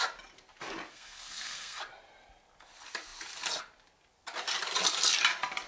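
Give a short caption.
Steel finishing trowel scraping across a packed bed of deck mud (sand-cement mortar) in repeated strokes, smoothing the shower floor to a finish.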